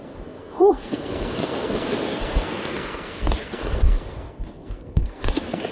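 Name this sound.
surf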